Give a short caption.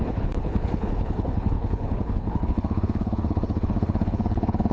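Yamaha XT 660 X's single-cylinder engine running while the bike is ridden, with wind rushing over the camera's microphone.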